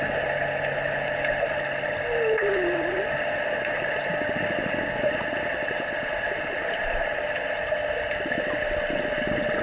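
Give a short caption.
Muffled underwater sound of a swimming pool heard through a camera's waterproof housing: a steady hum with several held tones, with irregular bursts of bubbling and splashing from a small child kicking and paddling.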